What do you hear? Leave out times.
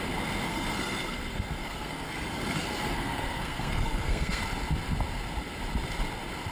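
Steady rush of river water around a paddled raft, with wind noise on the microphone and a few faint knocks.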